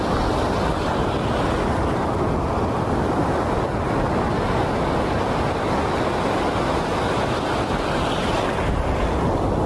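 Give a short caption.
Steady loud rush of sea surf and wind on the microphone.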